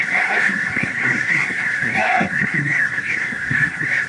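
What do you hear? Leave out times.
A huge flock of domestic geese honking all at once: a steady, unbroken mass of overlapping calls with no pauses.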